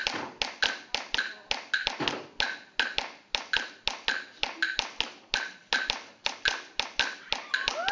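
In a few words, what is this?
percussion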